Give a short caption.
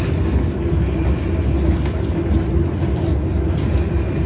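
Steady low rumble with a faint even hum running under it.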